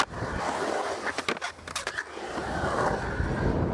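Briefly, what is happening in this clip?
Skateboard wheels rolling and carving on concrete, broken by many sharp knocks and clacks of the board.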